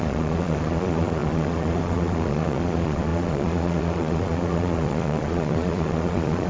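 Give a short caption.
Steady, unchanging roar inside an Embraer ERJ145 jet in cruise: the rush of airflow and the hum of its Rolls-Royce AE3007 turbofans, heaviest in the low range.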